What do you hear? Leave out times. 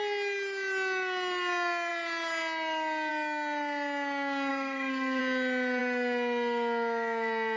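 Civil-defense warning siren sounding.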